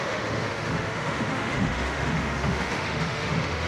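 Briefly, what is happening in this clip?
Steady rushing noise from inside a car's cabin as it drives through a flooded street in heavy rain: the tyres pushing through deep water, with rain on the windshield and roof.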